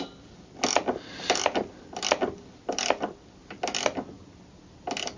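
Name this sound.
ratchet spanner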